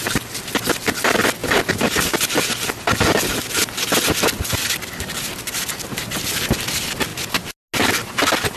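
Gloved hand spreading and rubbing a gritty salt, flour and vinegar paste over the copper shell of an antique fire extinguisher: irregular soft smearing and rubbing noises, several a second. The sound cuts out briefly near the end.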